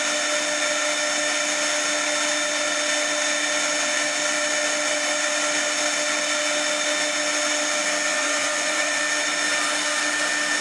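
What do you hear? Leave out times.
CNC router spindle cutting 40 mm MDF.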